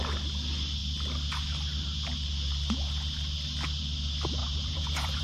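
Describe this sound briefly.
Steady chorus of cicadas, with scattered short clicks and knocks over it while a hooked bass is played from a kayak.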